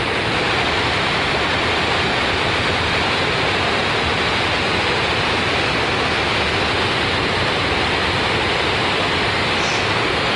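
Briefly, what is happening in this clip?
River water pouring over a low concrete dam spillway: steady rushing whitewater.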